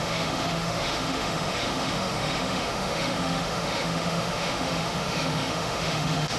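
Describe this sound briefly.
Stepper motors of a CNC-converted RF-45-clone mill-drill whining as they drive the table through a program.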